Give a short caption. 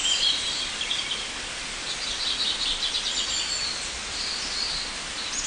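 Birds chirping faintly and irregularly, short high calls coming and going throughout, over a light hiss of outdoor background noise.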